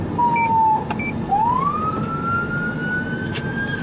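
A police patrol car's own siren in wail mode, heard from inside the car over engine and road noise. A short falling tone comes first, then about a second and a half in the wail rises in pitch, quickly at first and then slowly, until near the end.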